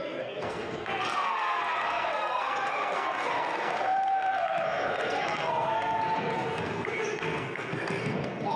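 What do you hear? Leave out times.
Basketballs bouncing on a hardwood gym floor during a youth basketball game, mixed with frequent shouts from players and spectators, all with the echo of a large gymnasium.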